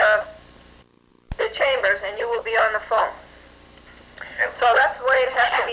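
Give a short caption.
Recorded telephone conversation: voices heard thin and narrow over a phone line.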